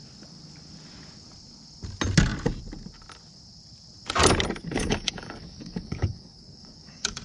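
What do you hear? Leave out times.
A smallmouth bass being landed into a plastic fishing kayak: splashing.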